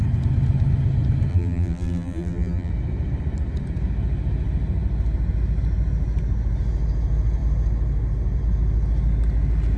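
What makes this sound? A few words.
rumble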